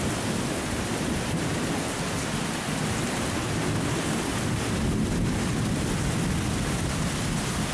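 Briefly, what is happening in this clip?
Heavy rain pouring steadily on a palm-thatch roof, heard from underneath, with a low rumble running through it.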